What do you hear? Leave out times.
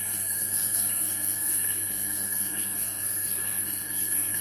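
Hot-air rework station blowing hot air onto a surface-mount IC on a circuit board to melt its solder for removal: a steady airy hiss with a thin high whine, dipping briefly a couple of times.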